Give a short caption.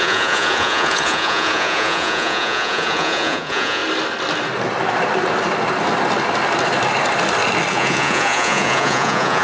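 Model railway train running on the track: the locomotive's small electric motor whirring and its wheels rattling over the rail joints.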